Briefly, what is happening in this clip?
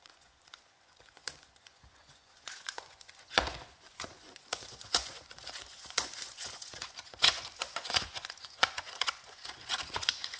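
Plastic shrink-wrap being torn and crinkled off sealed trading-card boxes by hand: irregular crackling rustles, broken now and then by a sharp knock.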